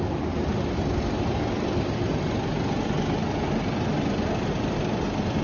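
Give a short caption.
Film projectors and the film platter in a cinema projection booth running steadily.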